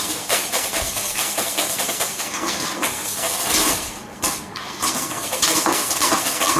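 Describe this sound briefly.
Wire whisk stirring whipped cream into a thick egg-yolk cream in a stainless steel bowl: quick, irregular scraping and clicking against the metal.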